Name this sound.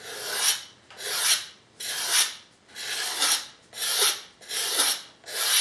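leather rasping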